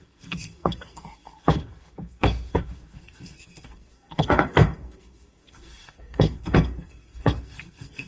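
Wooden rolling pin rolling out dough on a floured wooden board, with a series of irregular wooden knocks as the pin strikes the board and faint rubbing between them.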